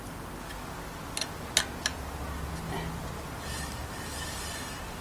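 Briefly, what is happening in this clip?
A handful of short, sharp metallic clicks as a hex key is fitted into and turns the mounting bolts of a Promax disc brake caliper, shifting the caliper back slightly so the rotor stops rubbing on one side.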